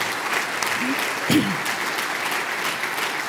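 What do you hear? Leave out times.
A large standing audience applauding steadily: a standing ovation.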